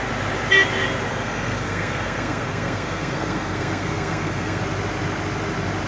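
Steady truck engine and road noise heard from inside the moving cab, with one short horn toot about half a second in.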